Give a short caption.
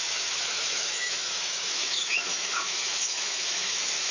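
Rail-car ballast plow blade scraping and shoving crushed-stone ballast along the track as the car rolls, a steady, loud gravelly hiss.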